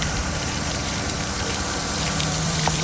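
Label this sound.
RC airplane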